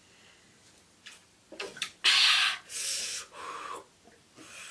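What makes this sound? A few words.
breathing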